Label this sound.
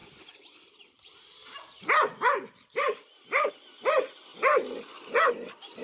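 dog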